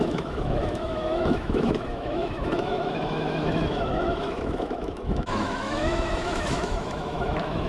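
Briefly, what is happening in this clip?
Arctic Leopard e-bike's electric motor whining under off-road riding, its pitch rising and falling with speed, over a rough rumble of wind and tyres.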